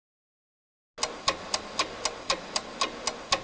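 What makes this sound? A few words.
ticking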